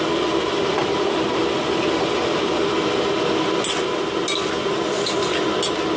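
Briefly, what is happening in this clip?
Metal spatula scraping and knocking against a metal wok during stir-frying.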